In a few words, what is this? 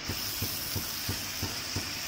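stirring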